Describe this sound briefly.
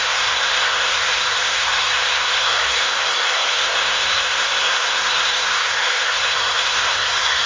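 Makita trim router on an MPCNC running steadily as its bit carves a pine board: an even motor whine with a cutting hiss.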